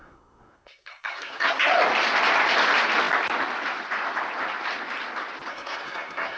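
Audience applauding, starting about one and a half seconds in after a short pause and slowly dying away.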